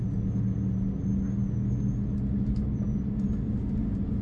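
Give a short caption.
Cabin noise of an Airbus A220-300 with its Pratt & Whitney PW1500G geared turbofans running.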